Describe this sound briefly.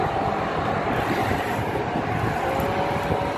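Steady rumble of a boat engine running.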